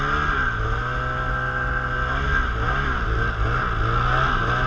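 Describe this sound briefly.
Ski-Doo Renegade 600 E-TEC snowmobile's two-stroke twin engine running on a snowy trail ride.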